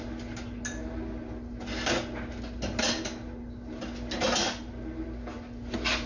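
Kitchen clatter of dishes and utensils being handled: a few sharp knocks and clinks, three louder ones in the middle, over a steady low hum.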